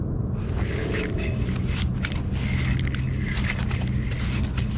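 Spinning reel being cranked to bring in line, with irregular short clicks and handling noise over a steady low rumble.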